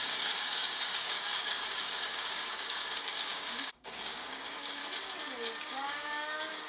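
Single-serve bullet-style blender grinding roasted, salted pistachios into a powder. It runs in two long pulses with a brief stop about three and a half seconds in.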